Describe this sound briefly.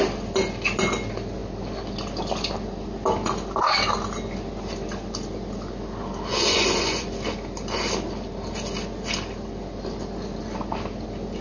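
Metal fork and ceramic soup spoon clinking against a ceramic bowl while eating noodles.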